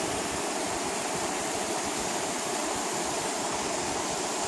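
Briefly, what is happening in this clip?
Rain floodwater rushing over rocky ground: a continuous, even rush of running water with no breaks.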